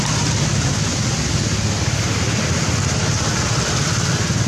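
Steady outdoor background noise: a low rumble with an even hiss over it, with no distinct animal calls standing out.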